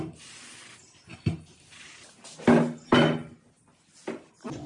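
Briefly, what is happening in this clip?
Irregular knocks and metallic clatter as a rusty spoked wheel rim from a Minsk 125 motorcycle and its tyre are handled on a wooden workbench while the rubber inner tube is pulled out.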